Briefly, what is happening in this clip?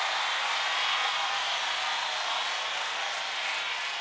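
A steady rushing noise with no tune or pitch.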